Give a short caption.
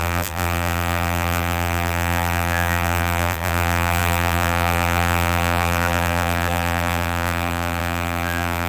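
Engine of a homemade tracked winch vehicle running steadily as the machine is driven on its crawler tracks.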